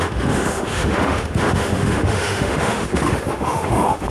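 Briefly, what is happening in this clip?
Horse's hooves striking arena sand as it moves under a rider: a continuous, uneven run of dull thuds.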